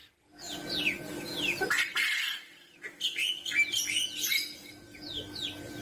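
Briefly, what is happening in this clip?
Caged male quail calling.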